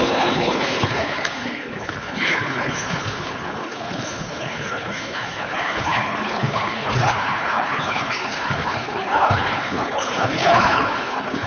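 Football being kicked and bouncing on a sports-hall floor, a handful of thuds echoing in the large hall, over the chatter and calls of children and spectators.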